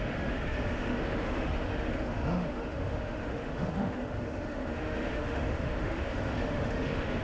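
Steady rumbling noise of a mountain bike being ridden over a rough trail, with wind buffeting the camera microphone.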